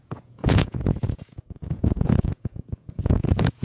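Close handling noises: a quick, irregular run of scrapes, rustles and small clicks as a rope chain and pendant are worked by hand, with the loudest scrape about half a second in.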